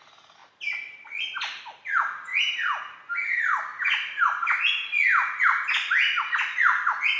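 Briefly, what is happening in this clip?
Superb lyrebird singing.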